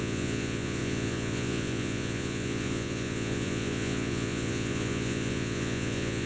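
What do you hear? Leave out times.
A 1965 Wheel Horse 875's 8-horsepower engine running steadily at an unchanging speed.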